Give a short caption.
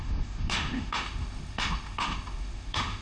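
Wooden beach paddles striking a small ball in a rally.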